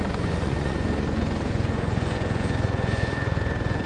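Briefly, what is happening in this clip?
Firefighting helicopter flying low overhead, its rotor beating steadily.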